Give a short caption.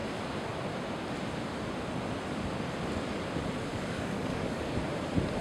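Heavy storm surf breaking and washing up the beach as a steady rush, with wind gusting on the microphone a couple of times.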